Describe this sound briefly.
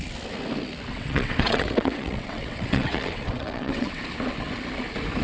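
Specialized Status mountain bike riding fast downhill over rock slab: tyres rumbling on the rock, with chain and frame rattling and sharp knocks over bumps.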